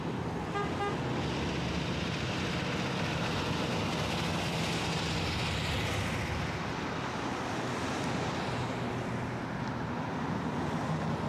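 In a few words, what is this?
car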